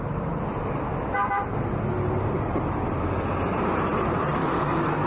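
Street traffic with one short vehicle horn toot about one and a half seconds in. Engine and road noise from passing vehicles grows louder toward the end.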